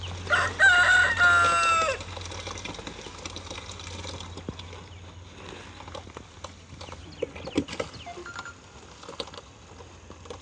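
A rooster crows once, about a second and a half long near the start, its call dropping in pitch at the end. After it come faint rustling and small knocks as jaggery is tipped from a plastic sack into a plastic drum.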